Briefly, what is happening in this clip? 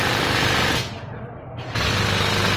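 Hand tufting gun running, its needle rapidly punching yarn through the backing cloth in a fast, steady mechanical clatter.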